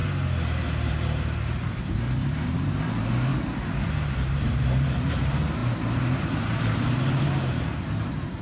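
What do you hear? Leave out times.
Diesel dump truck engines running hard under heavy load while a truck stuck in mud is pulled free.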